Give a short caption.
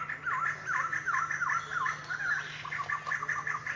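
A flock of white-crested laughingthrushes calling together in a fast, chattering chorus of repeated dipping-and-rising notes.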